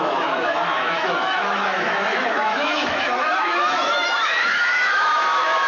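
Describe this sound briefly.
Packed crowd cheering and shouting, many voices overlapping.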